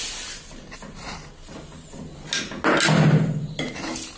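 Steel sewing-machine parts clattering: the lower shaft of an industrial sewing machine sliding free and being set down on the bench with its collar, with a few sharp metal clanks about two and a half to three seconds in, the loudest ringing briefly.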